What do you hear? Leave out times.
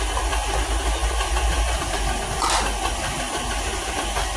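KitchenAid Classic stand mixer's motor running steadily as its beater churns cake batter in a stainless steel bowl.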